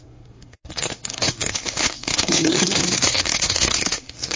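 Dense crackling rattle of seasonings being handled and added over the raw pork and chicken in the pot, loud and steady for about four seconds after a short quieter start.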